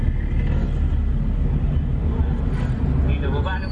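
Steady low rumble of a car's engine and road noise heard from inside the cabin while driving slowly, with faint voices near the end.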